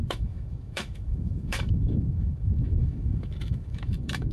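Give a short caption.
A dry stick cracking and splitting as it is broken by hand and foot.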